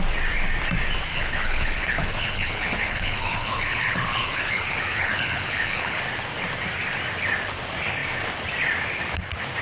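Magpie pecking and stepping on a metal bird-table tray, giving a few sharp taps, with two loud clicks near the end. Small birds chirp faintly in the background, and a low rumble sits under the first few seconds.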